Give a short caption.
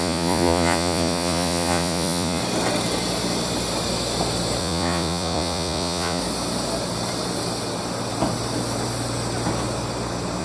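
Steam locomotive standing with a steady hiss of steam and a low hum that comes and goes.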